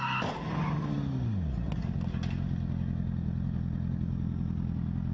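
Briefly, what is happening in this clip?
Motorcycle engine running steadily, with wind on the microphone.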